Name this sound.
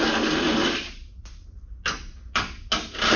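power drill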